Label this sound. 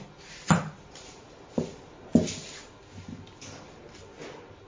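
scissors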